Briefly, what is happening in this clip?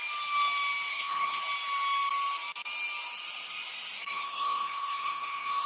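An electric power tool's motor running with a steady high-pitched whine whose pitch sags slightly now and then, as under changing load.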